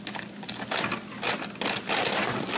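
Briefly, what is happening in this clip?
Large clear plastic bag of tortilla chips crinkling and crackling in irregular spells as a baby's hand grabs and pats at it, with short pauses between.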